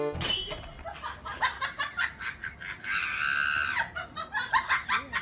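People laughing and giggling in quick bursts, with a held high-pitched squeal of laughter about three seconds in that lasts about a second.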